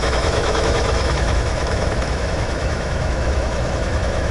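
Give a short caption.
Taig micro lathe running, its belt-driven electric motor and spindle humming steadily.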